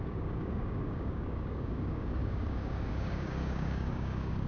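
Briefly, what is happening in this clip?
Steady engine and road noise of a vehicle driving along an open road, heard from on board with wind noise over the microphone. A faint steady tone sits over the rumble, and several brief louder whooshes swell and fade along the way.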